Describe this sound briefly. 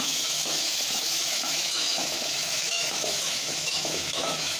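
Vegetables sizzling in hot oil in a stainless steel pot, stirred with a spoon that scrapes against the pot.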